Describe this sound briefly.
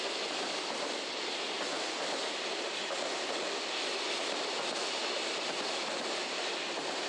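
Container freight train hauled by an EF210 electric locomotive, passing close by: a steady loud rumble and clatter of wagon wheels on the rails.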